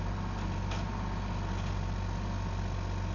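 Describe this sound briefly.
Kubota mini excavator's diesel engine running at a steady speed.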